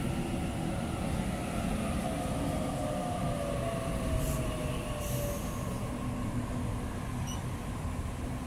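Waratah electric train's traction motors whining down in pitch as it slows to a stop at the platform, with the car's steady hum underneath. The whine fades out a little past halfway, after two short high hisses.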